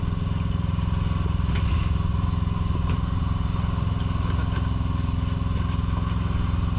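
Fishing boat's onboard engine running at a steady, even drone, with a few light knocks on deck.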